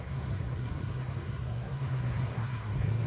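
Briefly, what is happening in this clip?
Side-by-side off-road vehicle's engine running under the rider.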